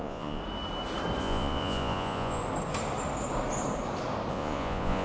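Stockholm metro train running in the station, a steady rumble, with a thin high squeal for about two seconds near the start and a couple of sharp clicks.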